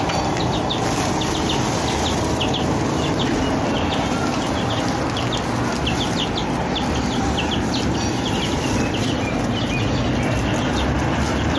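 Birds chirping in quick, irregular succession over steady low background noise.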